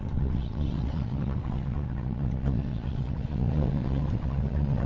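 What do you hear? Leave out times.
Steady low rumble of wind on the microphone and water slapping against a small boat on open sea, with a few faint clicks scattered through it.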